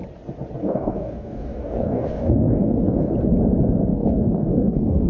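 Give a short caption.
Thunder from a close lightning strike.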